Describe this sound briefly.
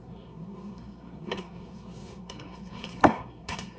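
A wooden rolling pin on a wooden pastry board: a few knocks.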